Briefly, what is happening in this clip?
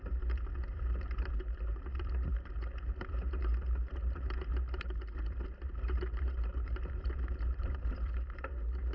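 Steady, loud wind rumble buffeting a bicycle-mounted camera's microphone while riding across grass.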